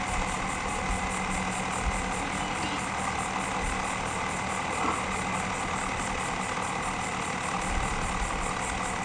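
Steady low mechanical hum, like an idling engine, with a faint, rapid, regular pulsing high above it.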